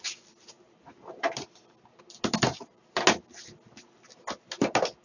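Cardboard trading-card box being opened and handled, its lid lifted and the packs inside pulled out and set down on a table: an uneven run of rustles, scrapes and light knocks.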